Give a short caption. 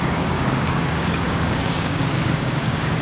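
Busy stall-kitchen ambience: a steady low hum under an even hiss, with a few light clicks of metal tongs and spatula and faint background voices.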